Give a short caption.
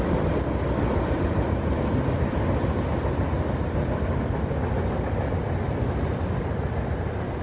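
Freight train of tank cars rolling past, a steady rumble with wheels clattering over the rails.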